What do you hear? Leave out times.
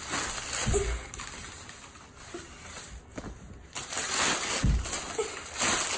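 Large brown paper bag rustling and crinkling in repeated bursts as it is swished and dragged across the floor, with scattered soft thumps.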